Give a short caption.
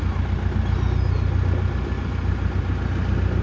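Fishing boat's engine running steadily with a low hum while octopus pots are hauled aboard.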